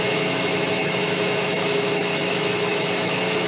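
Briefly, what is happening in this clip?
Metal lathe running at a slow spindle speed, a steady motor and gear hum with several even tones.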